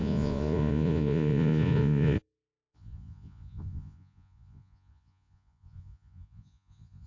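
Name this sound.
crowd singing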